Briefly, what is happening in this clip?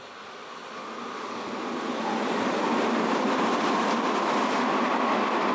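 Tobu Railway electric train passing at speed.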